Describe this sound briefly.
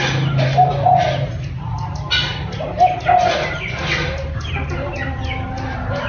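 Mixed birds calling: short low two-part coo-like notes recur several times over a steady stream of higher chirps and quick falling whistles.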